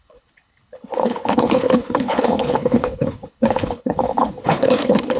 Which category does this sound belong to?
Soundscapes > Indoors